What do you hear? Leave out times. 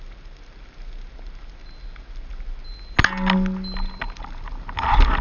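Speargun firing underwater.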